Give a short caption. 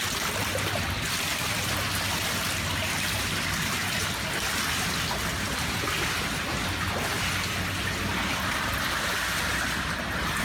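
Water splashing and churning from a swimmer's dolphin kick in short fins in an indoor pool.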